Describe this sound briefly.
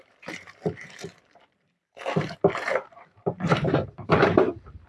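Hands rummaging through a metal parts box, giving irregular clinks, scrapes and knocks of small metal parts.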